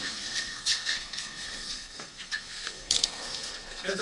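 Scattered light clicks and knocks from paintball players handling their markers and gear in a bare room, with a sharp double crack about three seconds in.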